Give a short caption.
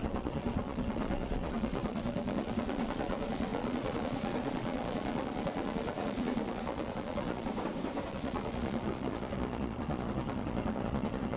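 Narrow-gauge steam train running, heard from an open carriage window: a steady, even running noise of the carriages on the track, with a low steady hum.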